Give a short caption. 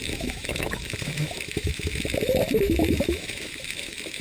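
Underwater through a camera housing: a steady hiss.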